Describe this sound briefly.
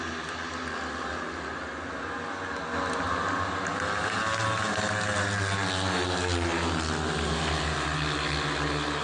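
Four 500 cc single-cylinder speedway bikes racing round the track.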